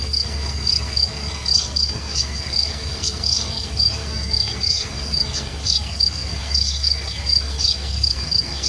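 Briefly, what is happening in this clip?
An insect, cricket-like, chirping steadily: a high-pitched, rapidly and evenly pulsing trill, over a low background hum.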